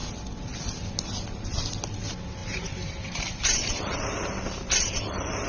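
Fingers scraping and scooping dry gravelly soil. A matchstick is then struck on its box, with two loud hissing scrapes about three and a half and four and a half seconds in, and the match catches and burns.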